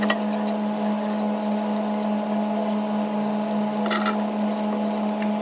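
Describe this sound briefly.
Pumpkin fritters frying in a nonstick pan over a steady electric hum, with light clicks of a metal fork and spoon against the pan as they are turned and rolled. The oil sizzles in two stretches.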